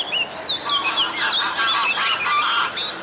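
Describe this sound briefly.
Songbirds singing: a busy run of short, quick, high chirps and trills throughout.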